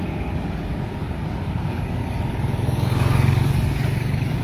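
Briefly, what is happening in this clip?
Road traffic.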